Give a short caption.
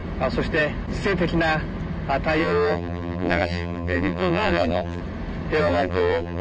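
A man speaking in Japanese, giving a formal statement in a steady, measured voice, over a continuous low hum like an idling engine.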